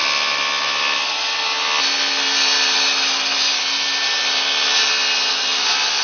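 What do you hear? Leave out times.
Cordless power saw cutting through plywood sheet in two long, steady cuts.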